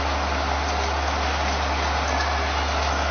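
A pot of thick liver curry simmering, its oily gravy bubbling with a steady fine crackle, over a steady low hum.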